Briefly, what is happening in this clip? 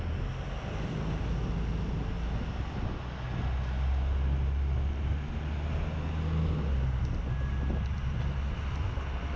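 City riding noise recorded from a moving bicycle: a steady low rumble of wind and traffic.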